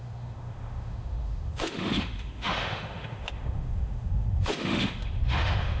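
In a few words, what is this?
rifle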